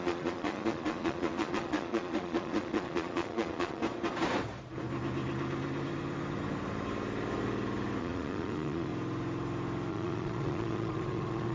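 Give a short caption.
NASCAR stock car's V8 engine heard from inside the cockpit, running hard on the oval.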